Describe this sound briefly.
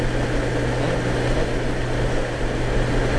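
Honda GL1800 Gold Wing motorcycle cruising at a steady speed: the flat-six engine's even low drone mixed with wind and road noise.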